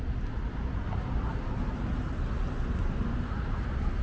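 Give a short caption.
Steady city street traffic noise.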